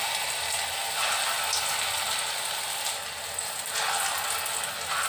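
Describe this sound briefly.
Small portions of ground matar dal (split pea) batter sizzling steadily in hot oil in a kadai as dal pakoras deep-fry, with faint crackles.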